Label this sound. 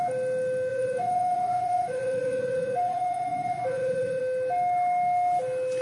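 crossing alarm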